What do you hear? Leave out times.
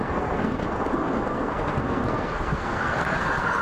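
Electric go-kart heard from on board: the motor's whine rises and falls in pitch with speed over a constant chassis and track rumble, and the tyres squeal briefly through about six corners.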